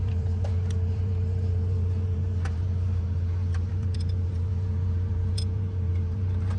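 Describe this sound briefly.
Steady low hum of running machinery, with scattered light metallic clinks of hand tools working on the engine's injector and valve rocker gear.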